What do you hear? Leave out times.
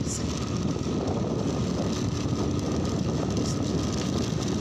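Motorcycle underway: steady engine and road noise, with wind rumbling on the microphone.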